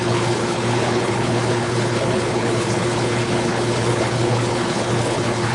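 Beef pieces sizzling in sauce in a nonstick frying pan, a steady hiss with faint crackles, over a steady low hum.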